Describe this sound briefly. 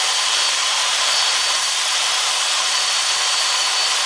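Corded circular saw cutting a quarter-inch Lexan polycarbonate sheet.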